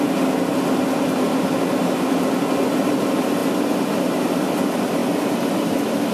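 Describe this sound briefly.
Car driving at low speed, engine hum and road noise, the hum rising and falling in pitch several times as the car speeds up and eases off.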